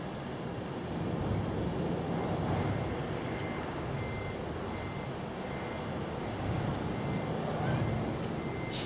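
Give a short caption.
A heavy vehicle's engine running.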